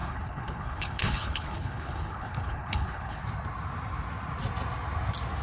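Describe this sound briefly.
Sharp metallic clicks as a hooked tool works a return spring off a drum-brake shoe.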